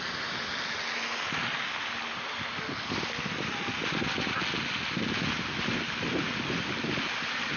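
Wind blowing across a phone microphone outdoors: a steady rush at first, then rough, irregular buffeting from about two and a half seconds in.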